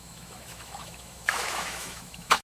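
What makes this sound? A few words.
water splashing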